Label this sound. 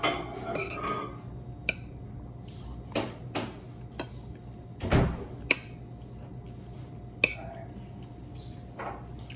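spoon and plate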